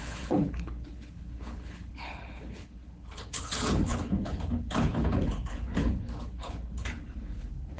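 Knocks, clicks and rattles of a metal-framed window being handled and its central latch worked, with the curtains being pulled across near the end.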